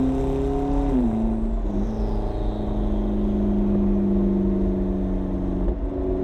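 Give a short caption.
McLaren twin-turbo V8 on upgraded turbos accelerating hard.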